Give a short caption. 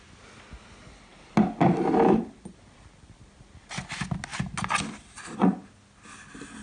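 A cardboard perfume box and a glass perfume bottle being handled on a hard shelf.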